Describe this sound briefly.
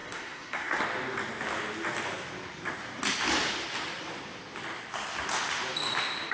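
Table tennis balls clicking on the tables and off the bats, an irregular patter of sharp ticks from rallies at several tables at once.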